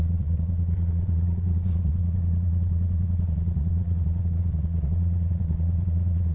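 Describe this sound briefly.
Turbocharged Polaris RZR side-by-side's engine idling steadily with a low, even drone, heard from inside the open cab.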